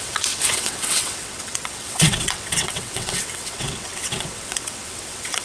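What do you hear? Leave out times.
Light metallic clicks and taps of a piston ring being worked by hand onto a 1.9 TDI diesel piston.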